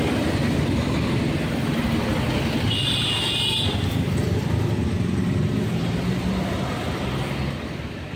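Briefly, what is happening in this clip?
Road traffic with a motor vehicle running close by.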